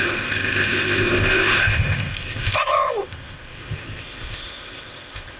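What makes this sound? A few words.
motorcycle engine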